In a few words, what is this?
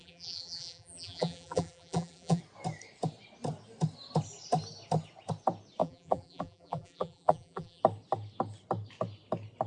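knocking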